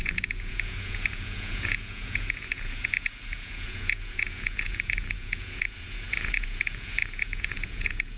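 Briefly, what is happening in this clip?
Jeep Wrangler driving on a snowy road: a steady low rumble from the moving vehicle, with irregular runs of quick light clicks over it.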